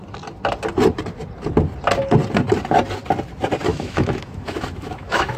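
Irregular clicks, knocks and scraping from hands working a rubber rear-silencer hanger and its bolts against the underbody of a BMW 740i.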